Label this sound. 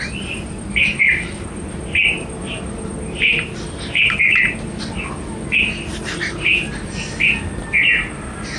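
kitten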